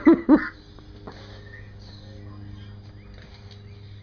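A man laughing in a few short bursts, which stop about half a second in; after that only a faint steady hum, with a few faint short chirps near the end.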